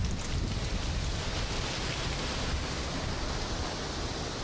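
Strong, gusty thunderstorm outflow wind: cold gust-front wind buffeting the microphone with a heavy low rumble over a steady rushing hiss.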